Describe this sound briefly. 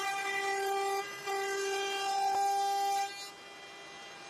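DeWalt cordless compact router running with a 3/8-inch cove bit, routing along a wooden strip.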